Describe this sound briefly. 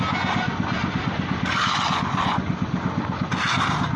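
A small engine running steadily with a low, even throb, joined by a few brief rustling scrapes as dry cement-sand mix is scooped by hand.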